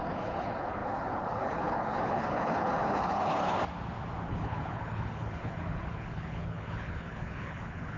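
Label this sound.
engine noise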